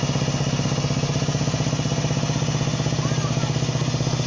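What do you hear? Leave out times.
Riding lawn tractor's small petrol engine running steadily at a constant speed.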